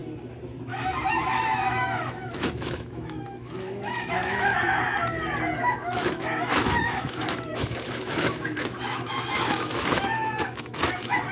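A rooster crowing three times, with sharp crinkling and crackling of a plastic courier mailer bag being handled between the crows.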